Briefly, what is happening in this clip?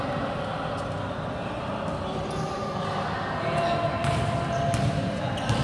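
A basketball bouncing and being dribbled on an indoor court floor during a game, in short irregular thuds, in a large sports hall. Players' voices and shouts are mixed in.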